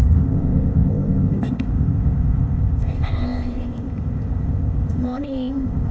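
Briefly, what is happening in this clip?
Steady low road and engine rumble inside a moving car's cabin.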